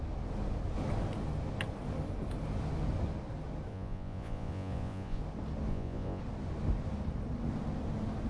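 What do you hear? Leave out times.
Gusty wind buffeting the microphone: a loud, uneven low rumble that rises and falls, with a few sharp clicks.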